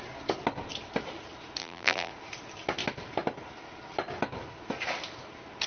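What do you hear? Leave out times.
Butcher chopping goat meat on a wooden block.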